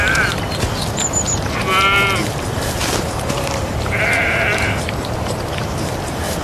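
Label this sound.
lamb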